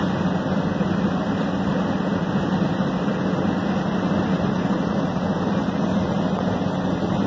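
Steady low mechanical drone with a constant low hum, from airport apron machinery, with one faint click about six and a half seconds in.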